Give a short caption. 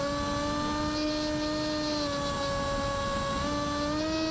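Electric motor and propeller of an FPV racing wing, a steady pitched whine under changing throttle.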